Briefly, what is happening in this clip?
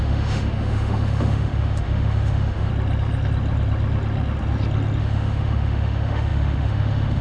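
An engine drones steadily and low across the open water, broken by a few sharp knocks.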